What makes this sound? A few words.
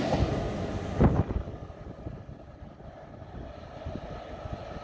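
passenger train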